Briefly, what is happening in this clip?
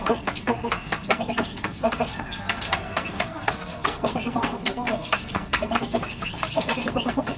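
Chickens clucking softly while they peck, with many sharp ticks throughout.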